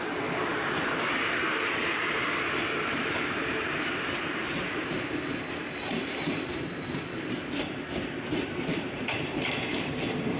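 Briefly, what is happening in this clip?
A yellow JR West 115-series electric train approaches and passes close by. Its wheels click over the rail joints, growing louder as the cars go past, with a couple of brief thin wheel squeals and a steady hum from the running gear.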